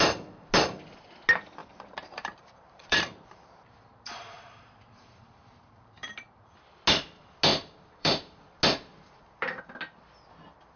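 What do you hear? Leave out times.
Hammer blows on a hot punch and slitting chisel being driven into red-hot leaf-spring steel on an anvil, punching the eye of an axe head.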